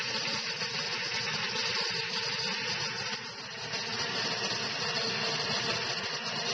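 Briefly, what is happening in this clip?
Magic Bullet blender running steadily at full speed, its motor whirring as it blends a thick milk shake with frozen banana and peanut butter.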